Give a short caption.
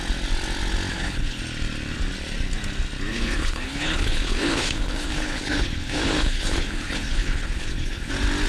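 Apollo 150 pit bike's single-cylinder engine running hard on board while riding.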